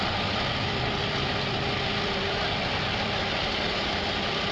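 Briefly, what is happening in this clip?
Heavy diesel machinery engine running steadily under a dense, even noise, with no sharp impacts.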